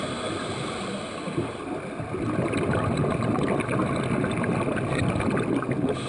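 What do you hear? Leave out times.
Underwater sound of scuba divers breathing through regulators.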